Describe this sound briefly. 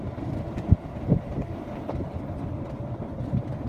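Motorcycle riding along a rough dirt track: a steady engine note under frequent short knocks and rattles from the bumps.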